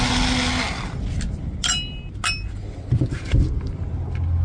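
Plastic case of a Bosch 18V battery pack being worked open by hand: a short rasping noise at the start, then two sharp clicks with a brief ringing and a couple of duller knocks as the tight-fitting parts come loose.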